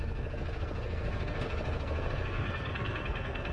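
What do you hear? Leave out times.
Fishing boat's engine running steadily with a low, even throb.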